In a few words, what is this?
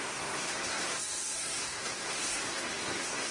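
freight train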